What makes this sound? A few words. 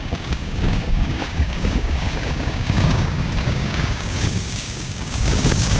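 wind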